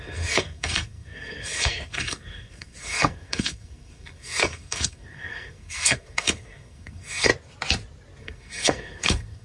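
Pokémon trading cards being flipped through one at a time. Each card is slid from the front of the stack to the back with a soft rustle and a light snap. The snaps come roughly once a second, often in quick pairs.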